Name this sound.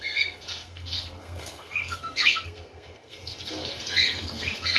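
bird flock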